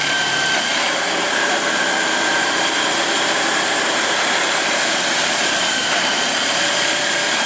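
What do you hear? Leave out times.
Railway multiple tie tamper running as it creeps slowly along the track, a steady machinery noise with a high whine over it.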